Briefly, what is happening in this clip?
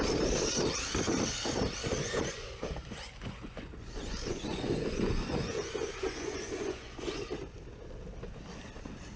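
Arrma Notorious 6S RC stunt truck's brushless electric drivetrain running hard in repeated surges, its tires spinning and spraying loose dirt with short crunching hits, as it climbs a steep dirt pile.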